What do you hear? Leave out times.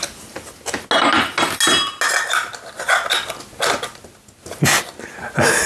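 Stainless sheet-metal heat gun nozzles clinking and scraping against each other and against the gun's metal barrel as they are pushed on and pulled off by hand: an irregular run of sharp metallic clicks and rattles.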